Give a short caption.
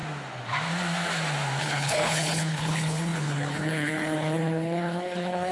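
Rally cars at full throttle on a tarmac stage, engines revving hard, the pitch climbing through the gears and falling away on lifts and braking, with some tyre noise.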